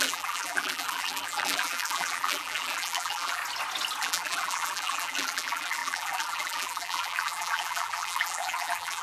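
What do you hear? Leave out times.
Aquarium water running and splashing steadily at the surface, with small irregular splashes and rustles as hands work in a plastic fish bag.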